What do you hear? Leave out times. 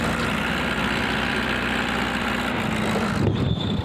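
Heavy diesel engine running steadily.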